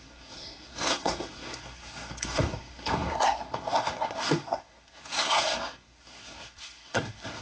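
Thin laser-cut plywood sheets sliding and rubbing against each other and the cardboard box as they are handled, with a few light taps; faint, with one longer scrape about two-thirds of the way in.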